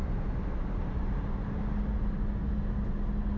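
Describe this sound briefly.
Moving vehicle's steady road and wind noise at speed, heavy and rumbling at the low end.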